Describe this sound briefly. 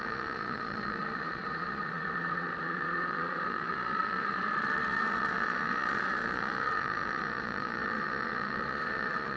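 Ski-Doo snowmobile engine and drive running steadily while riding, with the pitch rising and falling a little with the throttle.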